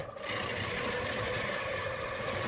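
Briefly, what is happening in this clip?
Wood lathe spinning a large cylindrical wooden blank while a hand-held turning tool cuts into it, a loud shaving, rasping sound over the lathe's steady hum.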